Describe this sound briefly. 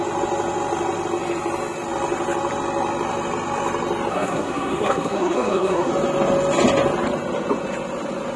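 JCB backhoe loader's diesel engine running steadily with a droning hum while the excavator arm works.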